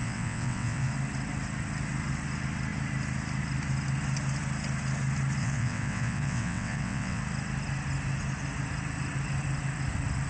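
An engine idling steadily, a low pulsing hum that runs evenly throughout.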